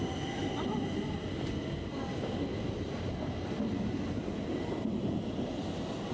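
Steady low rumble of metro trains in an underground station, with a high whine of several steady tones that fades out about five seconds in.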